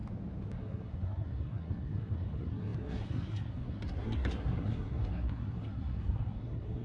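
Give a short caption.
Tennis doubles play: a few sharp racket-on-ball hits and faint players' voices over a steady low rumble.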